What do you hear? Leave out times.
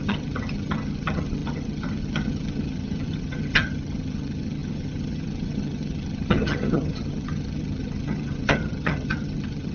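A Mercedes-Benz Sprinter van's engine running as it backs up.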